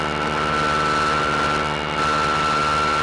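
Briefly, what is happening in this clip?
AM radio loudspeaker sounding electromagnetic interference from an LCD monitor, picked up through a hand-held copper-wire antenna: a loud steady buzz made of many tones, with a high whine that drifts slowly upward in pitch.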